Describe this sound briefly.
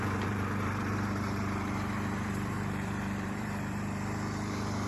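Honda Harmony II walk-behind lawn mower's single-cylinder engine running steadily as the mower is pushed across the grass.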